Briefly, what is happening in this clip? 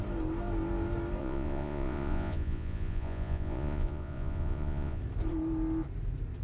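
Mazda MX-5 rally car's four-cylinder engine heard from inside the cabin: a low steady rumble.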